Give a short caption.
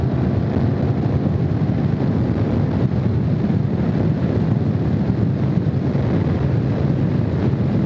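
Honda VFR750's V4 engine running at a steady cruising speed, heavily mixed with wind rushing over the microphone.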